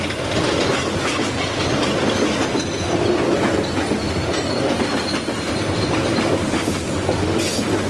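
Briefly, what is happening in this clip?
Diesel-electric freight locomotives passing close by, with a deep engine rumble and a steady whine.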